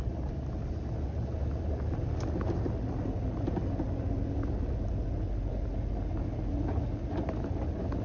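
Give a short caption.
Concrete mixer truck's diesel engine running on the road, its note rising and falling as it works through the gears.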